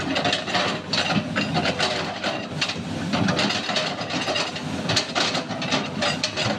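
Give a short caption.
SANY hydraulic excavator's diesel engine running under load while its bucket chops again and again into felled oil palm trunks, with crunching and cracking of the wood throughout.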